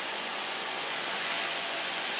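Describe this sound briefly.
Sawmill band resaw running and cutting through wooden planks: a loud, steady noise of machinery and blade in wood that shifts abruptly several times.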